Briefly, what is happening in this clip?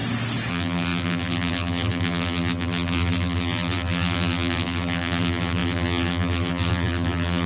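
RoGator 1286C self-propelled fertilizer applicator with an air-flow boom driving past while spreading urea.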